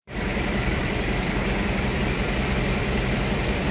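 A steady low hum under an even hiss from a running machine, cutting in a moment after the start and holding level with no change.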